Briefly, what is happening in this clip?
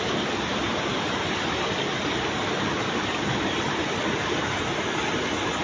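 Steady rushing noise of swimming-pool water, even throughout.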